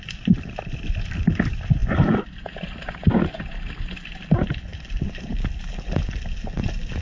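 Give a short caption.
Underwater sound picked up by a GoPro inside its waterproof housing.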